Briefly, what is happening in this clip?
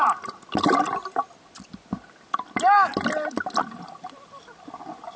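A freediver's voice squealing underwater, heard through the water.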